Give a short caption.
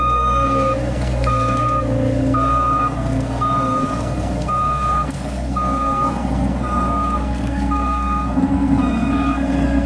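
Compact track loader's engine running steadily.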